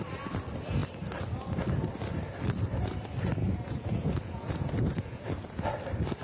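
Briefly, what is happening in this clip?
Hoofbeats of a young mare being ridden on the soft dirt footing of an indoor arena, a steady repeated beat, with the horse's breathing.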